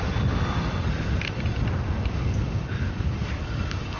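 Steady low wind rumble with no speech over it.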